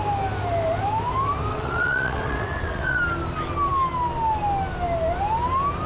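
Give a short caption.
Fire apparatus siren on wail.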